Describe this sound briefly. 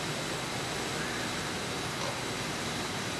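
Steady mechanical rushing of a robotic automated fiber placement cell running while the laser-heated head lays dry fiber tows.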